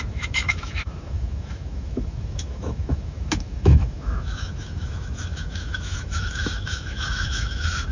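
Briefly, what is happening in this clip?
Wooden candle-holder pieces handled and rubbed against each other and the table, with stretches of faint scratchy rubbing and a few sharp wooden knocks.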